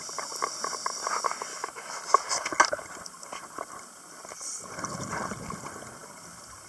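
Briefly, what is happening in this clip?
Scuba regulator breathing underwater.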